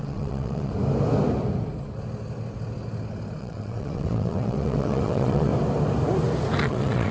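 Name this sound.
tow truck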